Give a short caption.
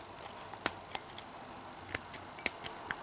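Lock picking on an ERA discus padlock's four-pin core.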